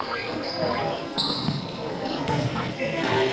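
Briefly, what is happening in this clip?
Basketball game on a gym's hardwood court.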